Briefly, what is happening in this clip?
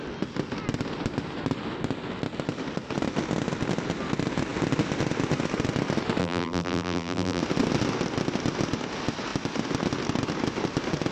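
Fireworks display going off.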